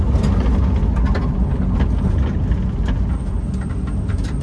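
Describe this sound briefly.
Air-cooled flat-four engine of a 1964 VW Type 2 Ruthmann V80 cherry picker truck running steadily while the truck drives, heard from inside the cab with road noise.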